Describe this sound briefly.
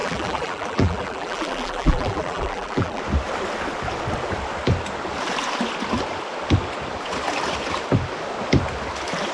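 Shallow river rapids rushing around a kayak, a steady hiss of moving water with frequent irregular low thumps and knocks from the water against the hull.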